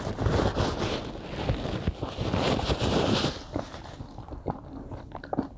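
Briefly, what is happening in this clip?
A person chewing and crunching a mouthful of crisp lettuce salad up close, with many small crackles and wet mouth sounds.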